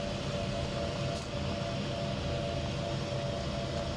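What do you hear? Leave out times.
Diced chicken and vegetables gently sizzling in a pot on the stove, over a steady electric hum from the cooktop.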